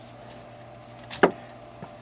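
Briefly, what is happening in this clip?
Metal clicks and clacks of brake pads and caliper hardware being handled and seated on a 2014 Ram 1500's front brake caliper.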